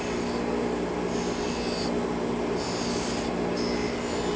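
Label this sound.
bench grinder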